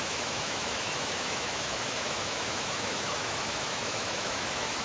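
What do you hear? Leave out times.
A large river waterfall, water cascading over rock steps.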